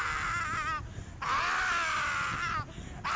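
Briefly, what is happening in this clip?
A man screaming loudly at close range.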